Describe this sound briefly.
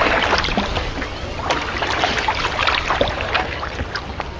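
Water lapping and splashing against sea kayak hulls.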